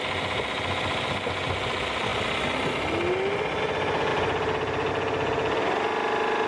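ILIFE W90 wet-dry floor vacuum running its self-cleaning cycle in its dock: the motor and wet brush roll spin with a steady rattling whir. A whine rises in pitch about three seconds in, and a second, higher tone comes in near the end.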